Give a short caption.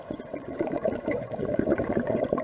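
Scuba regulator breathing heard underwater: three long bubbling rushes of exhaled air, with shorter, higher hisses of inhaling between them.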